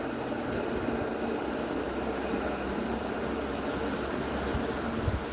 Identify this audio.
Sound effects > Vehicles
Tram passing by at a steady speed in an urban environment. Recorded from an elevated position near the tram tracks, using the default device microphone of a Samsung Galaxy S20+. TRAM: ForCity Smart Artic X34
tram, transport, urban